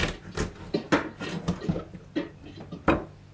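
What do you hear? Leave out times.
Kitchen knife cutting at the head and bones of a filleted mejina (opaleye) on a plastic cutting board.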